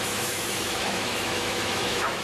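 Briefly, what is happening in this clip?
Grey Series 2000 reversing belt sawbench running and sawing timber: a steady, loud mix of saw and machinery noise.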